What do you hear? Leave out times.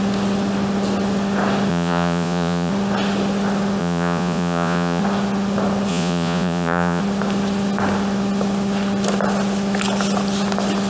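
Steady low electrical hum, a mains-type buzz.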